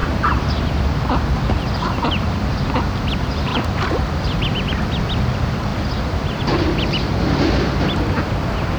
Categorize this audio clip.
Soundscapes > Urban